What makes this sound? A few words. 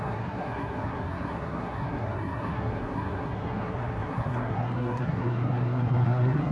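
ambient noise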